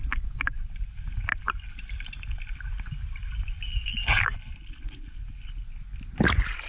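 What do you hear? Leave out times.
Underwater sound of a diver's camera: a steady low rumble of water moving against the housing, broken by scattered clicks and short bubbling bursts.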